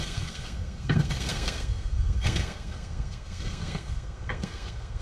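Intermittent metallic scrapes and knocks as a long bar is worked at the end of a portable sawmill's track, with one sharper knock just under one and a half seconds in. Wind rumbles on the microphone.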